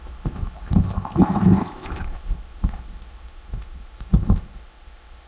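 Muffled underwater knocks and scraping from a speargun and a speared white sea bream being handled. The knocks come irregularly, with a thicker cluster of noise about a second in and two sharp knocks near the end.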